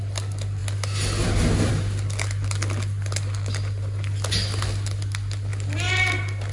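Soft rustling and crinkling as a small parrot moves about on a fabric rope toy, with one short bleat-like call near the end.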